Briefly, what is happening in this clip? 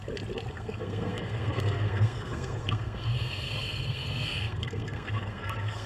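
Scuba diver breathing through a regulator underwater.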